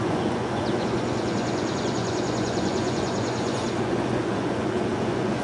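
Steady hum of a honeybee colony around a comb lifted out of an open top-bar hive. A faint, fast, high ticking trill joins about a second in and stops about three seconds later.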